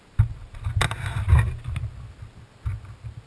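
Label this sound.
wind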